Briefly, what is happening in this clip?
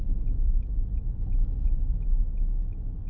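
Car cabin sound while driving: a steady low rumble of engine and road noise.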